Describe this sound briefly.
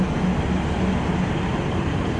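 A State Railway of Thailand passenger train rolls slowly past the platform: a steady, loud rumble of wheels and running gear with a low engine hum.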